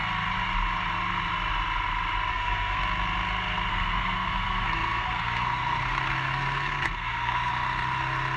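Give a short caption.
Motorcycle riding at road speed: a steady engine note that slowly dips and rises in pitch with the throttle, under continuous rushing wind and tyre noise.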